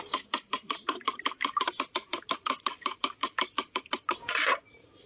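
A metal spoon beating two raw eggs in a bowl: quick, even clicks of the spoon against the bowl, about seven or eight a second, stopping near the end.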